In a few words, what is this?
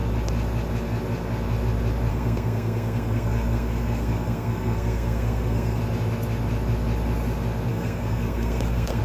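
hum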